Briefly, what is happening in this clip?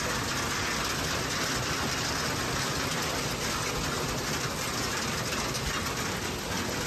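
Heavy hailstorm: large hailstones falling and striking the ground and surfaces around, a dense, steady clatter of countless small hits.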